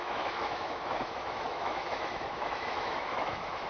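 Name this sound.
passenger train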